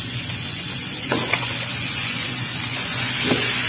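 Raw minced meat sizzling as it hits a hot non-stick frying pan of fried spice paste, with a few knocks and scrapes of a wooden spatula stirring it. The sizzle grows louder in the second half.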